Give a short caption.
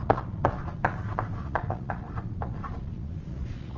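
Chalk writing on a blackboard.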